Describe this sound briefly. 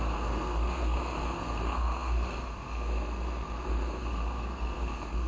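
Wind buffeting the microphone of a moving motorcycle, a heavy uneven rumble over the steady running of the Yamaha Fazer 250's engine.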